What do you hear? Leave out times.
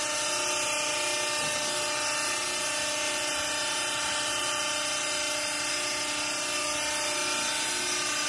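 Hydraulic baler's electric pump unit running with a steady hum and whine.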